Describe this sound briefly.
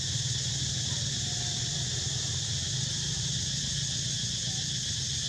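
Steady insect chorus, a continuous high-pitched drone that does not change, over a low steady hum.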